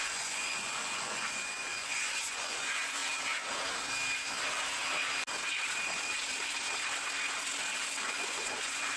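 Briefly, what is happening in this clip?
Handheld electric air blower running steadily: a constant high motor whine over rushing air as it dries the washed engine bay.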